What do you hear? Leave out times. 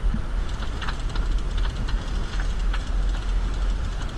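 A heavy conventional fishing reel clicking irregularly as it is cranked to bring in a hooked fish, over a steady low rumble.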